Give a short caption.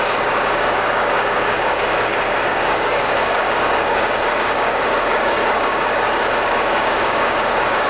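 Garbage truck engine idling with a steady, loud drone, picked up close by a camera mounted on the truck's body.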